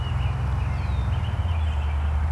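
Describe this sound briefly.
Outdoor pond-side ambience: a steady low rumble that swells and eases, with small birds chirping on and off above it.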